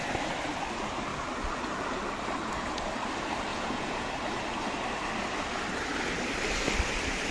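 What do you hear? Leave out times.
A creek's running water, a steady rushing sound.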